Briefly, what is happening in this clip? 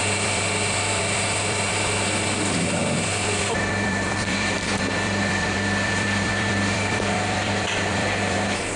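Steady electrical hum of an appliance motor, with a few short knocks and scrapes of bowls and a ladle being handled.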